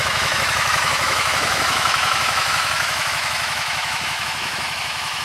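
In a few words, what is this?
motorcycle engine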